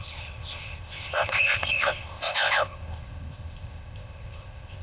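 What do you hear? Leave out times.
Indian ringneck parakeets (rose-ringed parakeets) giving short, loud calls in separate bursts.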